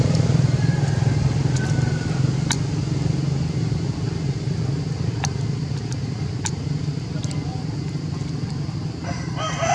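A steady low engine hum that slowly fades, with a few faint sharp ticks. About nine seconds in comes one drawn-out, pitched animal call lasting just over a second.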